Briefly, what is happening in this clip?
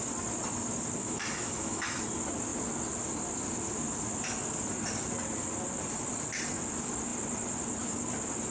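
Night insects singing in a steady high trill, over a low steady hum. About nine short sharp clicks come at irregular intervals and are the loudest sounds.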